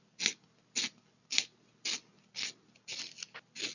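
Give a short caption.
Hand-held manual pencil sharpener shaving a coloured pencil.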